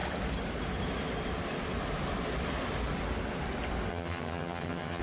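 Steady rushing rumble of water churning in the tailrace below a hydroelectric dam.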